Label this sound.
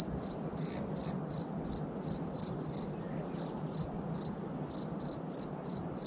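cricket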